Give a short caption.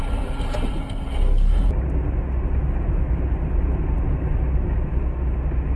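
Steady low rumble of a car driving, engine and road noise heard from inside the cabin through a dashcam's microphone.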